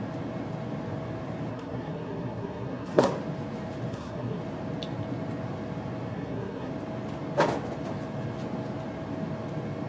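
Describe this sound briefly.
A steady room hum with one constant tone, broken by four sharp knocks from magic props being handled on a table.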